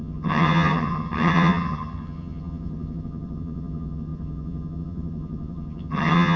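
Lewmar electric bow thruster fired in three short bursts, each a loud whine of about half a second: about half a second in, about one and a half seconds in and about six and a half seconds in. A steady low hum runs underneath.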